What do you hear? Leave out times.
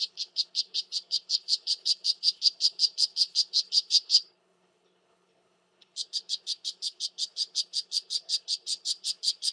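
Strawberry poison dart frog (Oophaga pumilio) giving its advertisement call.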